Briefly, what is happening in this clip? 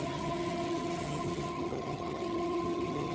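Electric multiple unit (EMU) suburban train running, heard from on board, with the wheels rumbling on the track. The electric motors whine in several tones that climb slowly in pitch as the train gathers speed.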